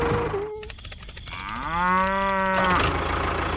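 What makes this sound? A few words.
cow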